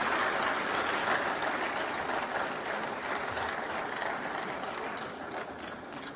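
Audience applauding, a steady patter of many hands clapping that slowly dies away toward the end.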